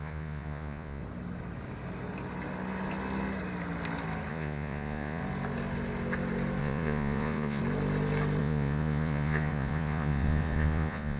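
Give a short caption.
Small children's quad bike engines running around a dirt track, their pitch rising and falling as the riders speed up and slow for the bends.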